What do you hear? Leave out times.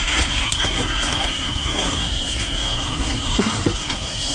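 A steady, high-pitched chorus of frogs calling, over a low rumble, with a few faint ticks.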